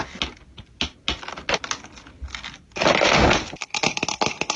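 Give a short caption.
Paper gift bag and packaging rustling and crinkling as it is handled and unpacked by hand.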